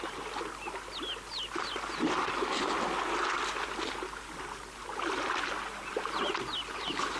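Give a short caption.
Young African elephants sloshing and splashing in a shallow waterhole as they wallow and wrestle.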